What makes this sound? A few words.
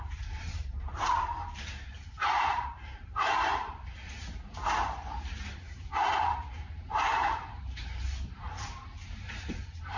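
breathing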